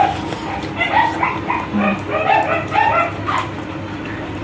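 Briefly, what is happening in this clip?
A small pet animal gives a rapid series of short, high-pitched cries, a dozen or so in quick succession.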